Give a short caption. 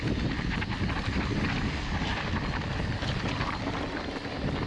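A mountain bike ridden over a dirt trail: continuous wind rush on the microphone and a low rumble of tyres and bike over the ground.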